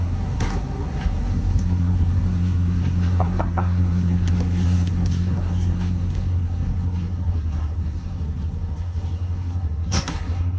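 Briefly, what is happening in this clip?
Boat's inboard engine running with a steady low drone, heard from below deck inside the hull.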